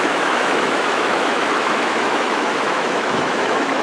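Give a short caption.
Shallow rocky river rushing and splashing over stones: a steady, even rush of water.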